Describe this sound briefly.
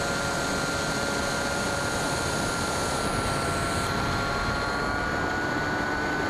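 Brushless electric motor (NTM 35-30A 1400kv) turning a 9x6 propeller on a Bixler 2 foam RC plane in flight, heard through the onboard camera: a steady whine over wind rush.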